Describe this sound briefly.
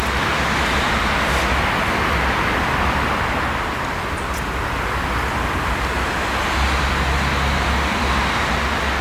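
Steady outdoor background noise of distant road traffic, a constant low rumble with an even hiss above it and a few faint ticks.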